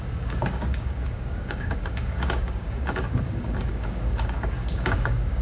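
Screwdriver turning a screw into the plastic side-mirror housing of a Subaru WRX: scattered light clicks and ticks at irregular times over a low background hum.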